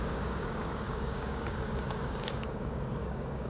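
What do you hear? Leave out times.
Steady, distant low rumble of the approaching log train's diesel locomotives, a Class 97 and a Class 37.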